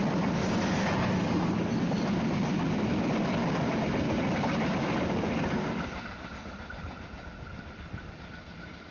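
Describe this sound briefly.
Diesel-hauled passenger train.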